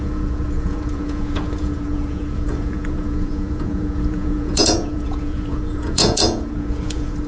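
Hands working wiring and a plug connector inside an outdoor condensing unit: small metallic clicks and clinks, with sharper knocks about four and a half seconds in and twice more about a second later, over a steady low hum.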